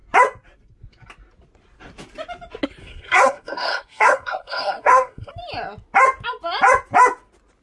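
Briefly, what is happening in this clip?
A dog barking indoors.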